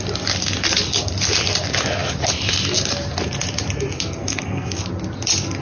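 Foil wrapper of a Pokémon card booster pack crinkling as it is handled and worked open by hand, in irregular sharp crackles, busier in the first half, with one louder crackle near the end.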